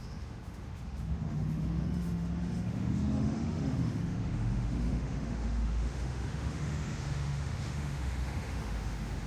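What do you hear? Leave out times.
Street traffic.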